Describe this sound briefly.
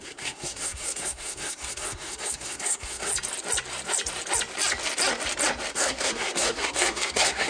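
Universal hand saw cutting through grey plastic pipe in quick, even back-and-forth strokes.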